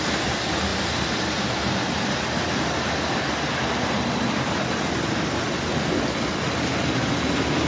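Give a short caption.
Marx O27 toy electric train running on its tinplate three-rail track, a steady, even running noise with no pauses.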